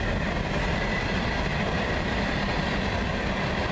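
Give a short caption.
Freight cars of a CSX manifest train (covered hoppers, boxcars and tank cars) rolling past: a steady rumble of steel wheels on the rails.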